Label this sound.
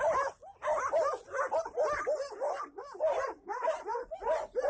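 dog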